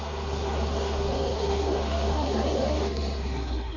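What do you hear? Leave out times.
Karcher K1700 Cube electric pressure washer firing through its spray gun in two goes.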